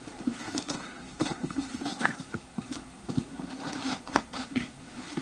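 Hands handling a black Timberland 6-inch premium waterproof boot, turning its rubber lug sole and fingering the laces and tag. It makes a stream of small, irregular taps, scratches and rubbing noises.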